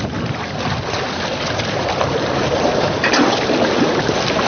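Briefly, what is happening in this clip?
Floodwater splashing and sloshing around a person wading and swimming.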